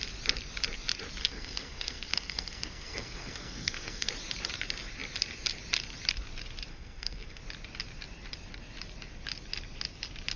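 Aerosol can of temporary hair-colour spray hissing as it is sprayed onto a dog's coat, with many short sharp clicks over the hiss.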